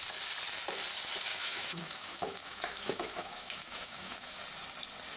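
Sliced onions sizzling in hot oil in a pan, the hiss loudest for the first two seconds and then settling lower. A steel ladle makes short scraping clicks against the pan as they are stirred.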